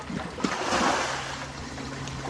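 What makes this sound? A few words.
waves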